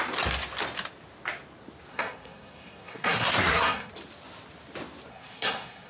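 A door being opened and then shut, closing with a heavy thud about three seconds in, the loudest sound here. Lighter knocks and clicks fall before and after it.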